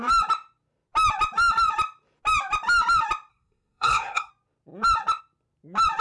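Short-reed Canada goose call blown as a string of clucks. In each note a low bent note breaks straight up into a bright squeal with no gap between them. Single notes come between quick runs of three to five clucks.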